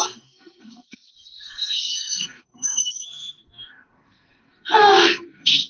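Hard, effortful breathing of a person mid-workout: gasps and short exhales, some with a thin wheezy whistle, then a loud grunting exhale about five seconds in followed by a short hiss of breath.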